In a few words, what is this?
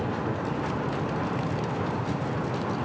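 pouring grain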